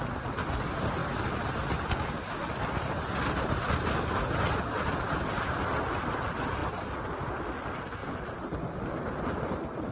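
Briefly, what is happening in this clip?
Wind buffeting a microphone held up through the sunroof of a moving car, a loud steady rush with road rumble beneath it.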